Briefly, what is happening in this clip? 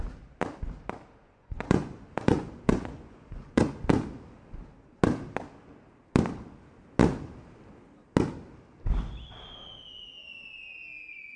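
Japanese aerial firework shells bursting one after another.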